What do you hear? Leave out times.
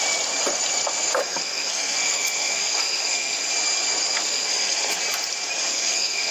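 Water rushing along a fishing boat's hull.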